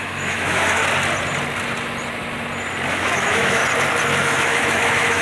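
Tractor engine running steadily while a tractor-mounted reaper binder cuts through standing crop with a dense clatter of its cutter bar and mechanism. A steady whine joins in about three seconds in.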